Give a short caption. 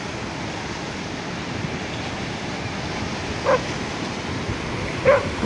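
Heavy swell surf washing in over the sand in a steady rush, with wind.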